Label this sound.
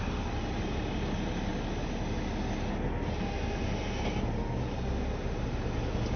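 tow truck engine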